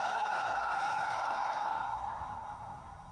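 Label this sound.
exhale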